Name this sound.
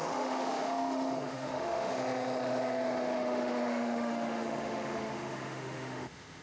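car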